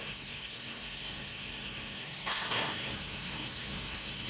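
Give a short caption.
Pork pieces with onion and garlic sizzling in hot oil in a nonstick wok, with a steady hiss and a spatula scraping and clacking against the pan now and then as it is stirred.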